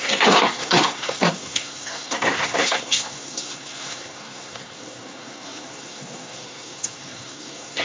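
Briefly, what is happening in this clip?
Conch shells being cracked and broken apart on a plastic cutting board.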